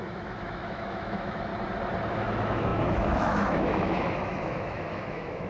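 A vehicle passing by: a broad rushing noise that swells to its loudest a little before three and a half seconds in and then fades, over a low steady hum.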